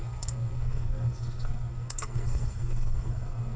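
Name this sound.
computer mouse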